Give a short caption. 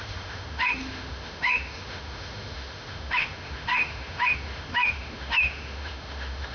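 A dog barking, about eleven short, sharp barks in irregular bursts, at goats across a fence.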